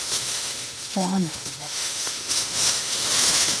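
Leaves and brush rustling and scraping in uneven swells as a hiker forces his way through dense undergrowth and vines.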